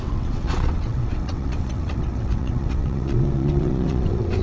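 Steady low hum of a car idling, heard from inside the cabin, with faint clicks of chewing. A low droning tone joins in for the last second and a half.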